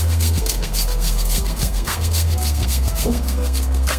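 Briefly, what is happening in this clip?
Fresh ginger being grated on a small handheld grater, in quick, irregular back-and-forth scraping strokes.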